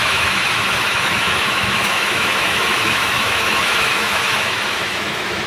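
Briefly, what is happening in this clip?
H0-scale model train running on the layout's track.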